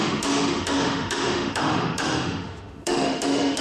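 A hammer striking the sheet-metal flange of a VAZ-2110's front chassis rail to straighten out a wave in the steel. Sharp metallic blows come about two a second, each ringing briefly, then a short pause and three quicker blows near the end.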